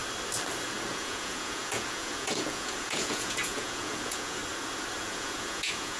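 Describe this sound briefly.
About twenty sharp clicks and snaps at irregular intervals over a steady low hum.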